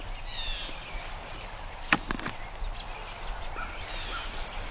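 Small birds calling in short high chirps, several times, over a steady low rumble, with a couple of sharp knocks about two seconds in.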